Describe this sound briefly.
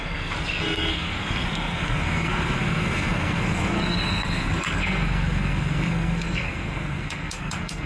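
Sharp metal clicks from nose pliers and the camshaft's lock clip being worked into its groove on a Bajaj Discover 125 cylinder head.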